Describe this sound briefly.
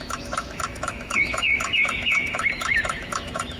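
A clock ticking at an even pace.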